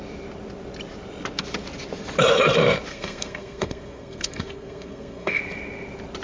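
Handling noise from a hand-held camcorder being moved: a loud rustling knock a little over two seconds in, with scattered sharp clicks before and after, over a steady low hum.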